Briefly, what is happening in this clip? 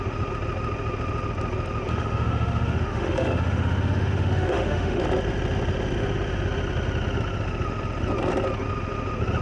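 Honda Africa Twin's parallel-twin engine running steadily under way, its revs easing off and picking up again several times, with a few short knocks from the bike along the way.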